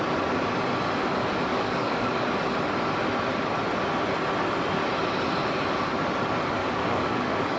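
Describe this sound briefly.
Long-range fog cannon (mist cannon dust suppressor) running: its large fan blowing out a plume of water mist, a steady whir with a few held tones over a hiss.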